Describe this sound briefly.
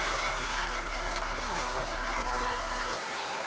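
Skis sliding over snow.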